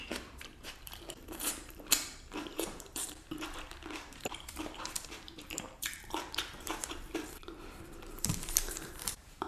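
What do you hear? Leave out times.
Two people biting and chewing fresh grapes close to the microphone: a dense run of crisp bites through the skins and juicy chewing, with many quick irregular clicks.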